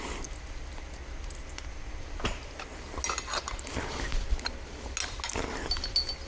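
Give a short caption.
Hand wrench working bolts on the 4x4 adapter housing of a TH350 automatic transmission: scattered, irregular metallic clicks and clinks of the tool on the bolts and housing.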